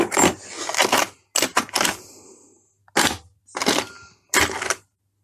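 Small metal tools clinking and clattering as they are handled and set down: a quick run of clicks and knocks for about two seconds, then three single knocks a little under a second apart.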